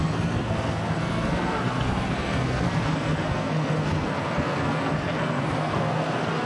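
Busy street traffic with double-decker buses and black taxi cabs running past: a steady, dense wash of engine and road noise with a low engine hum that swells and fades.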